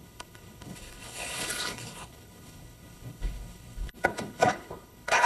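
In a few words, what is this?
plastic wrap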